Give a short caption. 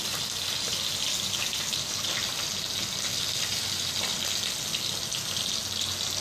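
Galunggong (round scad) frying in hot oil in a pan.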